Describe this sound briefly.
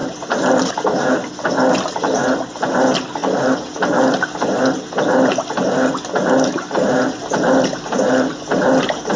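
Electrolux LM08 top-loading washing machine agitating a load of rugs at maximum water level with the turbo setting on.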